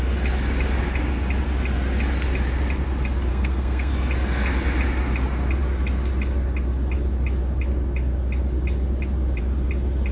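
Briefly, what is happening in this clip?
Road noise inside a moving car, picked up by its drive recorder: a steady low rumble.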